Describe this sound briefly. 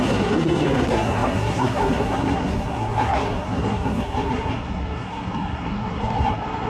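CPTM series 8500 electric multiple unit pulling out of the station.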